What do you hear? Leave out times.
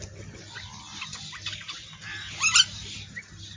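A flock of house crows calling in scattered caws, with wings flapping as birds hop, take off and land.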